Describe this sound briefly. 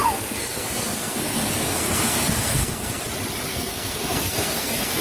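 Steady rushing of a waterfall and its rocky stream.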